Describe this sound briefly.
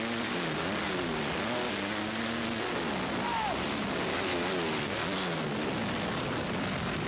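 Motocross bike's engine heard close up, revving hard and easing off again and again as it is ridden through the gears.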